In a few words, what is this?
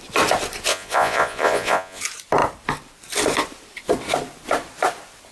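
wood chisel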